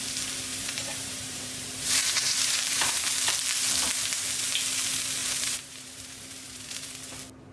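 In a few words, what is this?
frying onions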